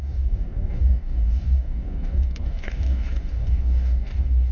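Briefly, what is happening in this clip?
Steady low rumble inside an SUV's cabin.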